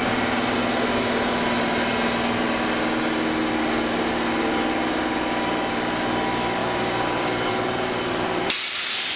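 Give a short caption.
A freight train passing slowly: an EF210 electric locomotive and a DD200 diesel locomotive in tow behind it, with steady machinery hum and wheel-and-rail noise.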